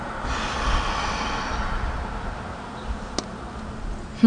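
A woman's long sigh, breathing out for about a second and a half, then a faint click and a brief sound of her voice near the end.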